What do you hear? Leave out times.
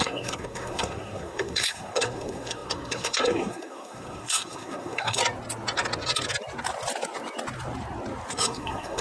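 Scattered light clicks and knocks of steel sawmill track parts and hardware being handled, irregular.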